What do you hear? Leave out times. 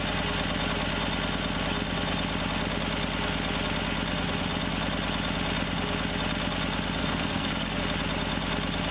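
Excelsior-Henderson Super X V-twin motorcycle engine idling steadily.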